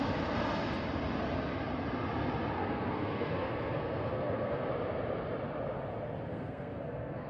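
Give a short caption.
Boeing 737 jet airliner passing low overhead on final approach with its landing gear down.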